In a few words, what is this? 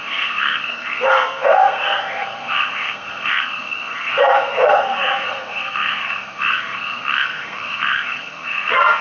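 dog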